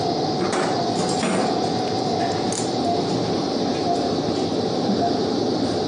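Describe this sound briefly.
Stainless-steel surgical instruments (needle holder, scissors and hemostat) clicking and clinking as skin sutures are tied and trimmed.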